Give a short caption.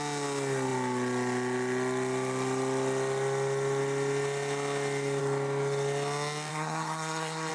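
Portable fire pump's engine running flat out at high revs while pumping water through the attack hoses.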